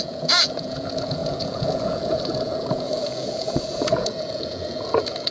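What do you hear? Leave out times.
Muffled underwater ambience picked up through a camera's waterproof housing.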